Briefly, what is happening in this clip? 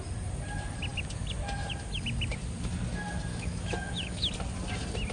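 Baby ducklings peeping: many short, high-pitched cheeps in quick runs.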